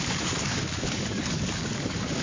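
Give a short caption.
Wind buffeting the microphone in a continuous, gusting rumble, over the wash of choppy river water.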